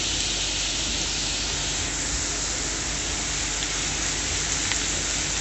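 Grated carrot and chopped onion sizzling steadily in oil in a nonstick frying pan, stirred with a wooden spatula in the second half.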